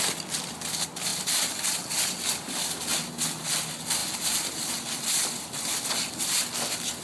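A small child's footsteps crunching and rustling through dry fallen leaves on pavement, an irregular run of crackly crunches, several a second.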